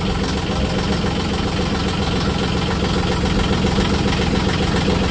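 Yanmar marine diesel idling steadily, heard close up through the open engine compartment, while its raw-water pump draws descaling solution from a bucket through the cooling system.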